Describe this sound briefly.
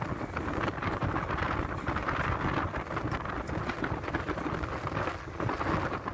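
Heavy storm rain and wind: a continuous rushing noise that swells and eases in gusts.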